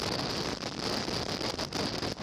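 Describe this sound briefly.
Motorcycle riding at road speed, heard from a bike-mounted camera: steady wind noise on the microphone mixed with engine and road noise.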